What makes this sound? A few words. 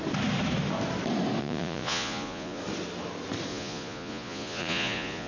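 mat breakfall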